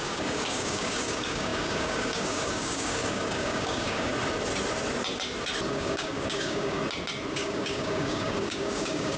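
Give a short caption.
Rice noodles stir-frying in a steel wok over a gas burner: a steady sizzle with frequent scrapes and clanks of the metal spatula against the wok.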